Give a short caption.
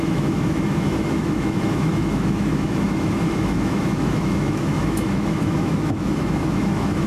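Steady cabin noise of a Boeing 777-300 airliner taxiing: a low rumble from the engines and rolling undercarriage, with a thin steady high whine.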